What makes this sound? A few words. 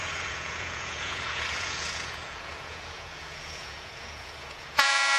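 train horn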